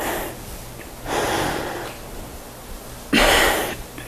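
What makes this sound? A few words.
breathing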